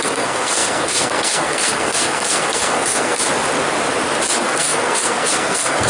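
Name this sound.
bee smoker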